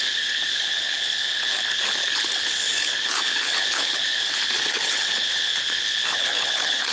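Steady high-pitched insect drone of the forest, with two pairs of light sharp knocks from a hatchet cutting a green plant stalk, about three and a half seconds in and again near the end.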